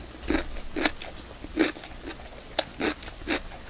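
A person chewing a mouthful of food close to a microphone, with irregular mouth clicks about two or three a second.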